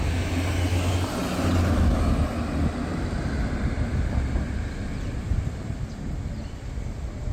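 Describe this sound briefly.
Outdoor street ambience with car traffic.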